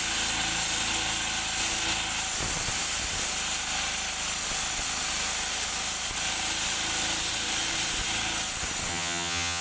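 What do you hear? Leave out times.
Walk-behind concrete road saw running under load, its engine and blade grinding steadily through a concrete road slab while water is sprayed on the cut.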